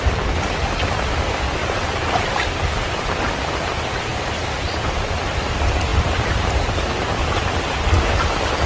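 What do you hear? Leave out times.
Light drizzle falling: a steady hiss of rain with faint scattered drop ticks over a low rumble.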